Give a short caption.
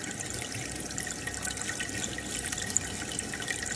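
Steady trickling and splashing of water circulating in a home aquarium.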